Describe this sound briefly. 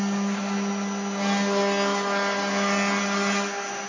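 CNC router spindle running with a steady hum while its cutter engraves an aluminium plate.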